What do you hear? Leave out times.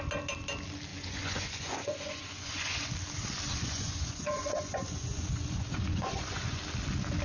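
Sliced onions frying in butter in a cast iron skillet: a steady sizzle, with a wooden spatula scraping and stirring them around the pan.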